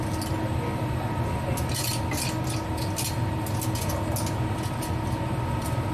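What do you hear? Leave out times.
Water boiling in a wok makes a steady low rumble, with a steady hum from the induction cooktop. Over it, clam shells and chopsticks clink against a ceramic bowl as the cooked clams are tipped in and arranged.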